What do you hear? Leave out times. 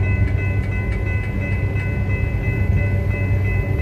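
Canadian Pacific GE ES44AC diesel locomotive approaching and passing, its engine rumble growing louder as it nears.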